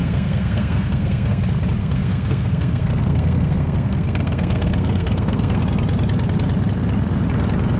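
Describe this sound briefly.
Harley-Davidson V-twin motorcycle engines running.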